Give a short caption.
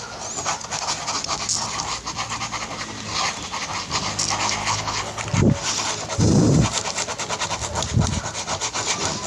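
Ballpoint pen scribbling on lined notebook paper, a faint steady scratching, broken by several loud, low, muffled puffs at irregular intervals.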